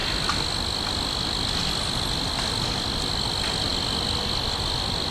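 Crickets chirping in a steady night chorus, a continuous high-pitched trill that does not let up.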